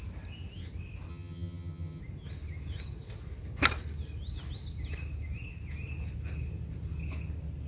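Outdoor woodland ambience: a steady high-pitched insect drone with scattered short chirping calls over a low rumble, and a single sharp click a little before halfway.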